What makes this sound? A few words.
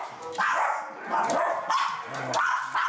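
dog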